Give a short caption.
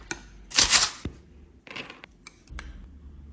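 Unboxing and handling a cardboard pinhole camera kit: packaging torn and crinkled in short bursts, and thin plywood parts rattling and clacking against each other.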